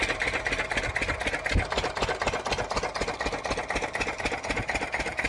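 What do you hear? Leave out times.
Field Marshal single-cylinder diesel engine running steadily with a fast, even beat while it drives a centrifugal water pump by a flat belt.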